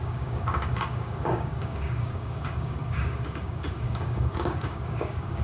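Plastic Lego bricks clicking and tapping as 1x2 Technic bricks are handled and pressed onto a plate. There are scattered light clicks, with one sharper click about a second in, over a low steady hum.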